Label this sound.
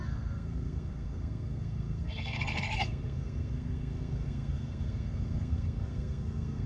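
sheep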